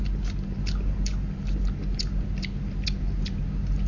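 Close-up chewing of a mouthful of cooked, seasoned oyster meat, with wet mouth clicks about two or three a second, over a low steady hum.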